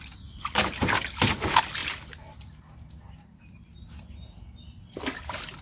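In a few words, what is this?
water splashing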